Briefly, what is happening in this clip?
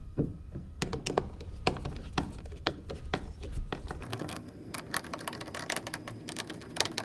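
Hand screwdriver driving screws through a plastic micro anchor base into a plastic adapter plate. A few separate knocks come first as the parts are handled and set down.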